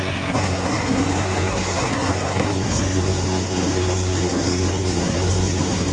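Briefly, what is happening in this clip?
Kubota combine harvester running under load as it cuts and threshes rice: a steady low engine hum under a dense mechanical clatter and whir.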